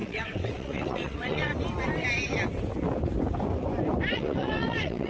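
Wind buffeting the microphone in a steady low rumble, with voices of people nearby; a high-pitched voice calls out about four seconds in.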